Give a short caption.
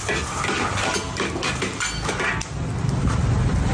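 Metal spatulas clinking and scraping in a wok as steam sizzles off the stir-fry.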